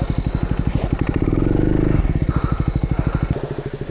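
Motorcycle engine running at low revs with an even putter. It is revved louder for about a second in the middle, then eases back down.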